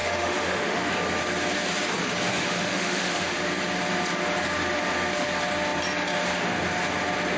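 Steady mechanical hum and rumble of a Garaventa detachable chairlift station, its machinery moving the bubble chairs through the loading area, with several held tones.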